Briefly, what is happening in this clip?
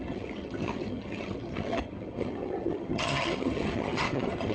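Plates and metal spoons and knives clinking and clattering in short bursts as they are stacked and gathered up from a table.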